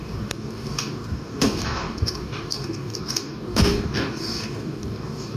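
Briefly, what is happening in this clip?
Hands pinching and squeezing soft roti canai dough into balls over a stainless steel bowl: quiet handling with a few sharp clicks and knocks.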